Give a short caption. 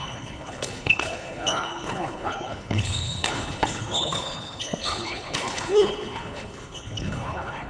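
Feet thudding and court shoes squeaking on a sports hall floor during badminton footwork, with indistinct voices, all echoing in a large hall.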